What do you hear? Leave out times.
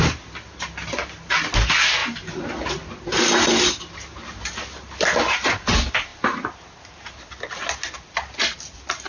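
Kitchen clatter: dishes and metal utensils knocking and scraping in scattered bursts.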